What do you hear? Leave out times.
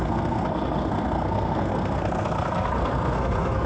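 Volvo FH13's 13-litre straight-six diesel engine idling steadily.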